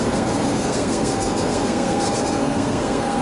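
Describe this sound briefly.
Felt-tip marker scribbling on a wooden popsicle stick in quick back-and-forth strokes.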